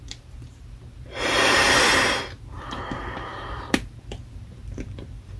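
A person breathing through a rubber 4A1 gas mask: one heavy breath about a second in, lasting about a second, then a softer one. A single sharp click follows about three and a half seconds in.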